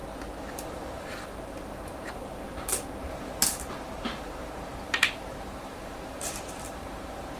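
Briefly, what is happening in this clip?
Go stones clicking: a hand rummaging in a bowl of stones and setting stones down on a wooden go board, a scattered series of sharp clicks over a steady background hum.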